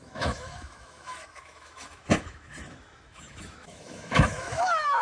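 Arrma Outcast 8S EXB RC car running across a field: three sharp knocks, the loudest about four and a half seconds in, and near the end its brushless electric motor whines up and down in pitch as the throttle is worked.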